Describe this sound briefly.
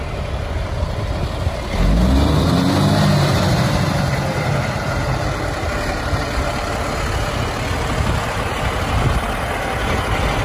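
Cummins diesel engine of a 1990 International water truck running steadily at idle.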